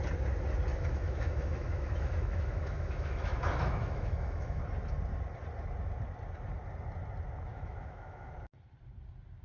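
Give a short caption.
Diesel switcher locomotive Coopersville and Marne 7014 passing close by with one empty centerbeam lumber car. Its engine runs with a heavy low rumble while the wheels click over the rail joints.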